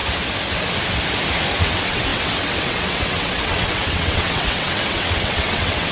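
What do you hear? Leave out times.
Teneriffe Falls, a 150-foot waterfall, rushing in a steady, even roar of falling water.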